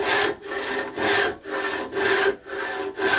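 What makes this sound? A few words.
hand saw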